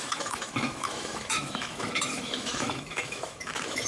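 Metal cutlery clinking and scraping against plates while eating, as a string of irregular light clicks.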